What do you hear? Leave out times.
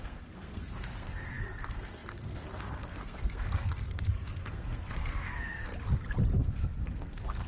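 Ducks on a lake quacking.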